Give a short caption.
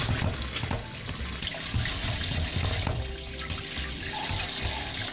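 Water from a hose pouring and splashing into the partly filled tub of a top-loading washing machine, with hands sloshing and scrubbing in the water.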